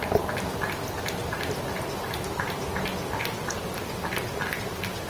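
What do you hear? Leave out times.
Cat eating wet food chunks in gravy from a bowl.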